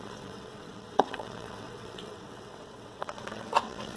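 Near-quiet room tone with a few faint clicks and soft handling noises: a single click about a second in, then a short cluster near the end, as a soft tortilla taco and the phone are handled.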